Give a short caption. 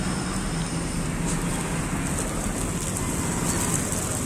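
Steady street background noise of road traffic.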